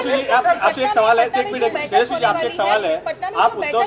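Several people talking over each other at once, a jumble of voices with no single clear speaker.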